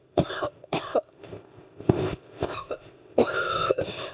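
A woman's voice coughing and gagging in a series of about five short bursts, the longest and loudest near the end: mock disgust after a sip of homemade wild tea.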